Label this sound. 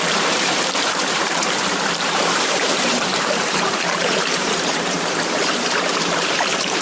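flowing water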